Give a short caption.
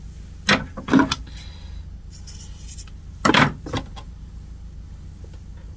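Metal scissors picked up and set back down on a wooden tabletop.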